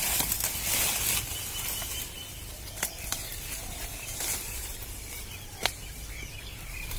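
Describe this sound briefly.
Leaves and stems of a bush tangled with wild passion-fruit vine rustle as hands push through the foliage to pick fruit.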